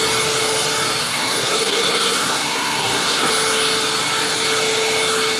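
Hoover WindTunnel Lite upright vacuum cleaner running steadily on carpet, a constant rush of air with a steady whine. Its brushroll belt is shot.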